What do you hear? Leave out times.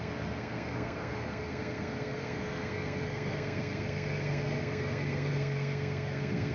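Steady hum inside a stopped car: the engine idling and the air-conditioning fan running.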